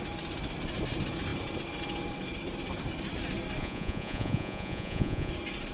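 Steady low rumble of airport apron machinery with a faint steady whine, and irregular thuds of footsteps on metal boarding stairs.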